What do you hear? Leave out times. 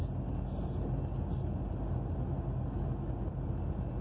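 Heavy truck cruising steadily on the highway, heard from inside the cab: an even engine hum under road and tyre noise on wet asphalt.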